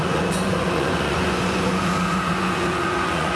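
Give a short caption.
Diesel freight train running by, its locomotive engine giving a steady drone.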